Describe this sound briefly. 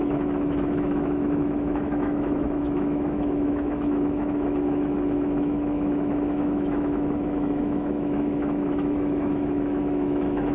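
Kubota KX080-3 excavator's diesel engine running steadily under working load, a constant hum with a strong steady tone, heard from inside the operator's cab.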